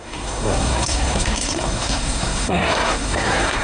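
Handling noise while an inflator hose is swapped over on a tyre valve: rustling, with a cluster of small clicks about a second in, after a cough at the start.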